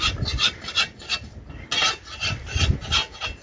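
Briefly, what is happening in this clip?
A spatula scraping across a domed iron saj griddle while turning flatbread over a wood fire.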